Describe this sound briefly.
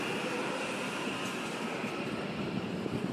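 Auckland Transport AM class electric multiple unit moving off, its electric motor whine dying away into a steady rumble.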